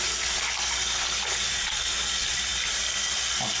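Bathroom sink faucet running steadily, its stream splashing into a basin of soapy water.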